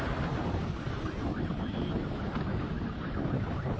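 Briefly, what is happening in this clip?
Steady rush of wind on the microphone of a fast-moving motorcycle, with road and engine rumble underneath.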